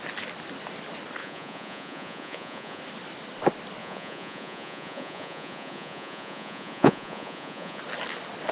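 Steady hiss with two sharp clicks about three and a half seconds apart and faint rustling near the end, from a stack of trading cards being flipped through by hand.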